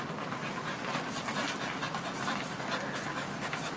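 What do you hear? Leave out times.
A corgi panting faintly as it works a ball with its front paws, with light scuffing taps scattered throughout.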